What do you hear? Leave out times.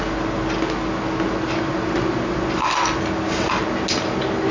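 Salted peanuts clattering in a metal can as it is tipped toward the mouth.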